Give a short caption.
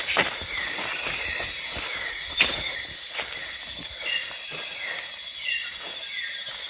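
Night-time rainforest insect chorus: a steady high buzz.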